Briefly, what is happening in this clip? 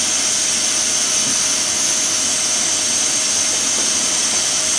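Stovetop pressure cooker up to pressure, steam hissing steadily from its pressure valve with a faint steady whistle tone underneath.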